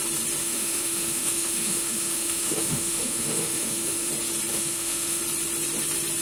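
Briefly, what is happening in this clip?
Marinated chicken wings sizzling steadily as they fry in oil in a pan.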